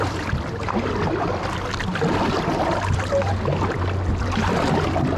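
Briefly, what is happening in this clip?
Kayak paddles dipping and pulling through river water, with irregular splashing and dripping from the blades as the strokes go on.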